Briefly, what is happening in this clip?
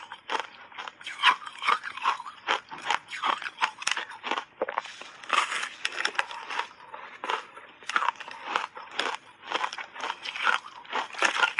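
Close-miked biting and chewing of reshaped ice (packed, refrozen crushed ice) coated in matcha powder.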